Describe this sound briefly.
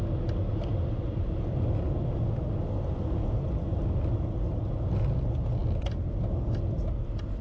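In-cabin drone of a BMW E39 530d at high speed, its 3.0-litre straight-six turbodiesel running near 3000 rpm with tyre and wind noise, easing off from about 200 km/h after a flat-out run.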